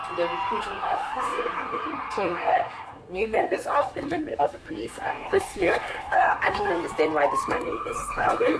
students recording at NUST Radio station studios, ZOOM H2n